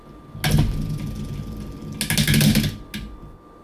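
LEGO Technic transmission worked by hand: plastic gears and ratchet pawls clicking and rattling, rising to a fast run of clicks about two seconds in and stopping shortly after. This is the ratchet noise that the mechanism makes while the spindle turns slowly in the transition phase.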